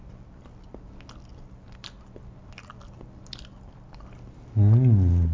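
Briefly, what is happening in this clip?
A person eating freshly baked sponge cake.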